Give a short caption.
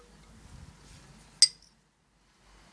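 A metal spoon clinking against the dishes as sweet paprika is spooned out and sprinkled.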